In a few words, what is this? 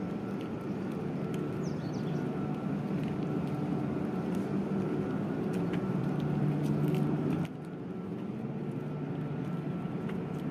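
machinery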